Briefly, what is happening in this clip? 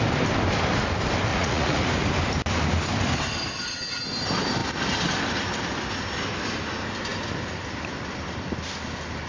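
Florida East Coast Railway double-stack container train rolling past close by: steel wheels running on the rails with rattling cars, and high wheel squeal that comes and goes.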